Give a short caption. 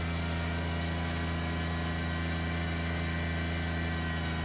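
Kubota BX sub-compact tractor's three-cylinder diesel engine running steadily while the tractor pushes snow with its front loader, with a faint whine gliding up and down now and then.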